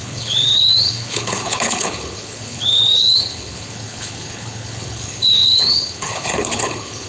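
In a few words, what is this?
magpie-robin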